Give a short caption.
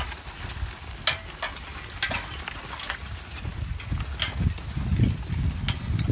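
Team of three draft horses pulling a horse-drawn riding plow: hooves thudding on soft ground, with irregular clinks and knocks from the harness and plow.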